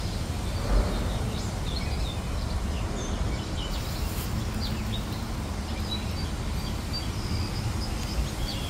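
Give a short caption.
Outdoor garden ambience: scattered bird chirps throughout, over a low steady rumble.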